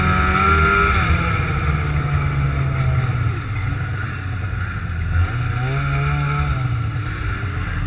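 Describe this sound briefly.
Snowmobile engine running under way, its pitch rising and falling with the throttle over a steady hiss.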